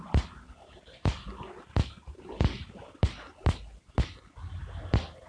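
A series of sharp clicks, about a dozen at uneven intervals of roughly half a second.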